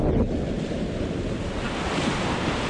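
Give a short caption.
Loud, steady rush of whitewater rapids around a kayak running the river.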